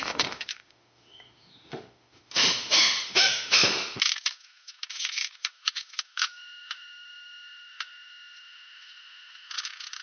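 Power drill running in several strokes, with metal clinking, for about four seconds; the drilling cuts off suddenly, leaving scattered light clicks and knocks over a faint steady high hum.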